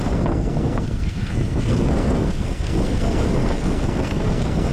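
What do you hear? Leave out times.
Wind rushing over a riding camera's microphone and mountain-bike tyres rumbling over a dirt trail at speed, with scattered knocks from bumps.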